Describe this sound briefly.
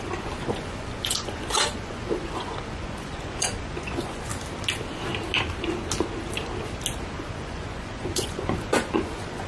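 Close-up eating sounds: chewing, with wet mouth smacks as fufu dipped in sticky, stringy ogbono soup is eaten by hand.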